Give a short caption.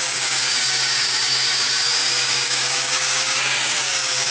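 Angle grinder grinding a weld smooth on a steel part. Its high whine dips in pitch each time the disc is pressed into the metal and recovers as it eases off.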